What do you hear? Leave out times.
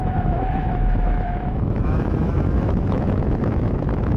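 A car driving hard on a track, heard from a camera mounted on its outside: heavy wind buffeting on the microphone over the engine and road noise.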